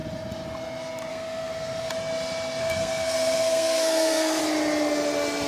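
Electric motors and propellers of E-flite Cessna 150 foam radio-controlled planes in flight: a steady whine that grows louder from about two and a half seconds in as one plane comes close.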